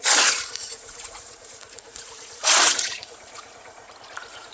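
A conical bamboo polo fish trap plunged down into shallow muddy water, splashing twice about two and a half seconds apart, each splash sudden and quickly fading.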